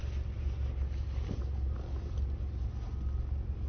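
Steady low rumble inside a 2022 Ford F-150's cab, with a few faint knocks as the rear seat is handled.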